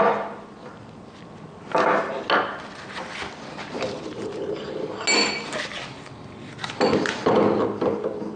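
Heavy cast-iron parts of a disassembled Wilton bullet vise being handled and set down on a metal workbench: a series of separate metal clunks and clinks, some ringing briefly. The sharpest clank comes about halfway through, and a cluster of knocks follows near the end.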